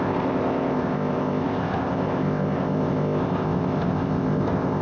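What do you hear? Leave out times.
Twin CFM56 turbofan jet engines of a Boeing 737-500 airliner running, a loud continuous rumble and hiss whose pitch slowly sweeps up and down.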